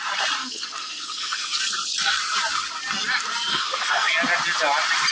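A herd of wildebeest calling all at once: many short, overlapping grunting calls, growing denser about one and a half seconds in.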